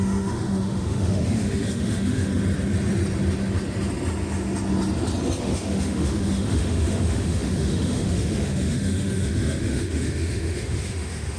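Loaded coal hopper cars of a freight train rolling past: a steady rumble of steel wheels on the rails, with a faint steady hum and ringing over it.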